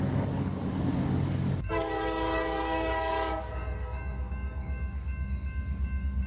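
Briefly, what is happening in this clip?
Diesel freight locomotive air horns sounding in several blasts.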